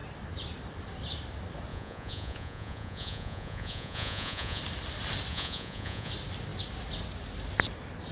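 Outdoor ambience: a steady low rumble under a short, high chirp that repeats at even spacing a little more than once a second. A brief hissing rustle comes around the middle, and a single sharp click near the end.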